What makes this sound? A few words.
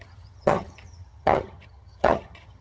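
wood knocking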